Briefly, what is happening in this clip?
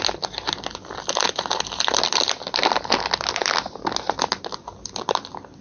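Thin wrapper of a pastillas milk candy crinkling as it is unwrapped by hand.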